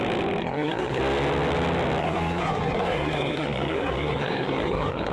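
A pack of dirt-track racing motorcycles running hard through a turn, several engines overlapping in a loud, steady drone with their pitches wavering up and down.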